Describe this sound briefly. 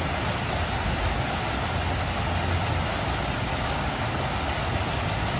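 Steady rush of water splashing from a tiered fountain's spouts and cascades, with a chorus of cicadas singing along with it.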